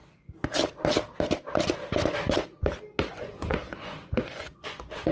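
A spoon scrapes and taps against a mixing bowl as thick cake batter is scraped out into a baking tin. It sounds as a string of irregular clicks and knocks, a few a second, with soft scraping between them.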